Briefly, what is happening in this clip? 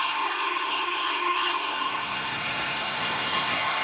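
Rotary tool with a small cutoff disc cutting through a metal rod.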